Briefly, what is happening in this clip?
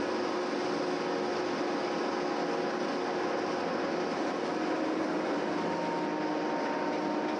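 Roller coaster chain lift running as a loaded train climbs the lift hill: a steady mechanical drone with several held tones.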